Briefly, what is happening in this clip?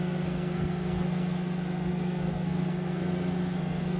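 Fuel tanker truck running with a steady, unchanging drone while it refuels an aircraft.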